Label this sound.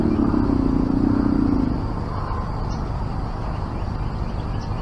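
trolling motor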